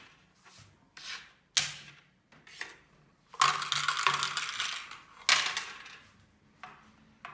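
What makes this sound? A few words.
dice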